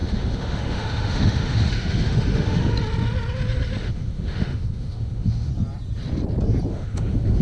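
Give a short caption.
Crawlmaster Pro 550 10T brushed motor and gears of an RC rock buggy whining as it climbs, the pitch rising and falling with the throttle.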